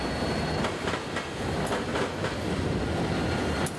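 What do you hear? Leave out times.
Tail end of a CSX freight train rolling past.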